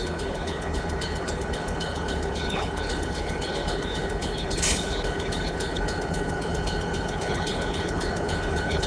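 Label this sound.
diesel locomotive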